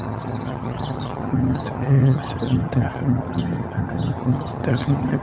Contención Island Day 3 inner southeast - Walking to the sounds of Contención Island Day 3 Thursday January 7th
The Drive Moor Crescent Moorfield
Stand in the doorway of a shed
A flock of goldfinches flies
into the top of a roadside tree
then drift drop down onto one of the plots
7 January, 10:00